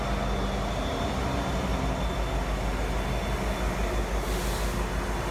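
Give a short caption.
Freight train passing close by: the lead diesel locomotives rumble as they approach and go past.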